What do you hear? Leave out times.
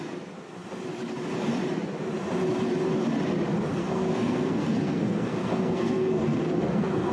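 ÖBB Railjet passenger train passing close by, its coaches rumbling and clattering over the rail joints with a steady whine running through the noise.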